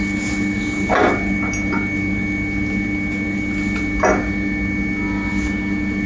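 A steady faint electrical hum made of several held tones. Two brief soft handling sounds, one about half a second in and one about three and a half seconds in, come from glassware as drops are added from a reagent bottle to test tubes.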